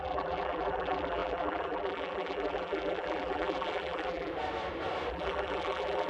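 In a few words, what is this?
train horn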